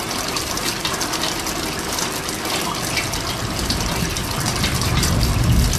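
Steady rain falling on foliage and roof tiles, an even hiss full of small drop ticks. A low rumble builds in under it over the last couple of seconds.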